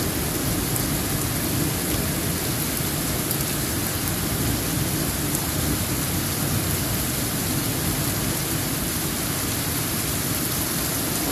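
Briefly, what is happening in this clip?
Heavy rain pouring down steadily during a thunderstorm, an even, dense hiss that holds the same level throughout.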